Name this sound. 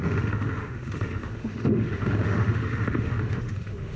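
paddleboard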